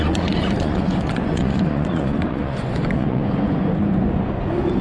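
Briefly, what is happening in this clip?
A boat's electric trolling motor running with a steady hum under a fish fight, with scattered short clicks and knocks.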